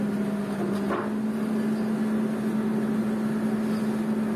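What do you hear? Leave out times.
LiuGong 915E crawler excavator's diesel engine running with a steady hum as the machine crawls up onto a lowbed trailer.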